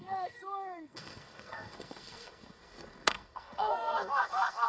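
Several people whooping and hollering: short wordless calls that rise and fall in pitch, two early on and a dense overlapping burst of them in the last second or so. A single sharp click comes a little past three seconds in.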